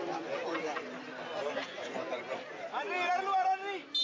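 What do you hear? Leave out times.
Spectators at a football match chattering and calling out, many voices overlapping.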